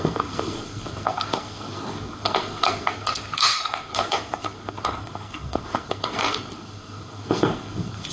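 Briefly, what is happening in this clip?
Hands handling a Braun Nizo S30 Super 8 camera, its leather case and small parts: irregular clicks, taps, light knocks and rustling.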